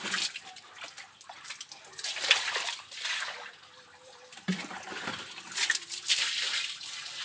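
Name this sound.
water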